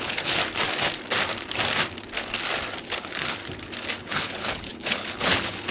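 Water splashing and pattering irregularly onto a surface as it is put into a makeshift pool, with many quick crackling patters.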